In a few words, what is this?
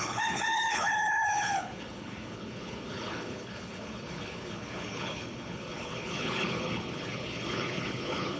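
rooster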